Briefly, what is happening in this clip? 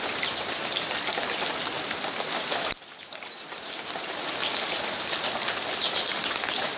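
Steady rain falling.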